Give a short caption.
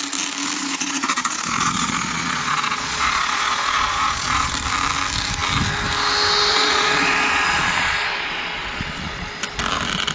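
Motorized equine dental float running against a horse's teeth, a steady drill-like whir with a grinding rasp as the teeth are filed down.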